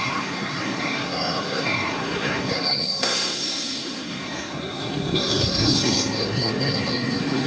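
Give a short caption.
Double-deck commuter train rolling into a station platform and coming to a stop, its wheels squealing in several high, held pitches.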